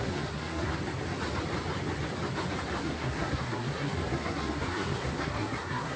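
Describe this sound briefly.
Goods train of boxcar wagons crossing a steel truss railway bridge overhead: the steady, loud noise of the wagons rolling over the bridge.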